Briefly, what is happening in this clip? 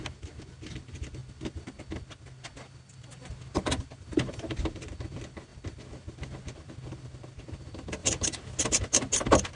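Hand screwdriver driving screws back into the side of an LG washer's sheet-metal cabinet: faint scattered metal clicks and scraping.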